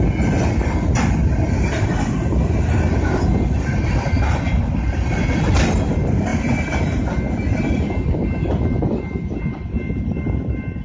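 Freight train of covered hopper cars rolling past at close range: a steady rumble of steel wheels with sharp clacks over the rail joints, easing a little near the end as the last car clears. A railroad crossing warning bell rings steadily under it.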